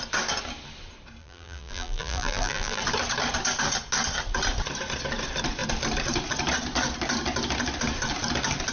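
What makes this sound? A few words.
whisk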